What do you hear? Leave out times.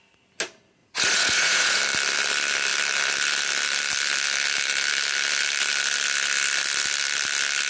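Ryobi PSBIW25 compact cordless impact wrench hammering steadily, driving a 6-inch lag bolt into a log. The lag is barely turning, so the compact wrench is near the limit of what it can drive.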